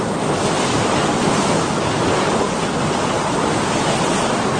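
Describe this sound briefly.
Steady wind noise on the microphone over the rush of water along a moving boat's hull.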